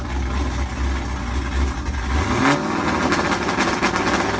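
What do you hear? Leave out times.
A car engine idles with a strong, pulsing low rumble.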